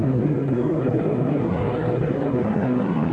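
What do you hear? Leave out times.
Jet noise from the British Aerospace EAP's twin RB199 afterburning turbofans on a takeoff run with afterburner lit.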